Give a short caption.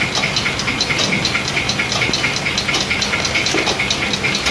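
Brass ship's clock by Observator Rotterdam ticking: a faint, quick, perfectly even tick.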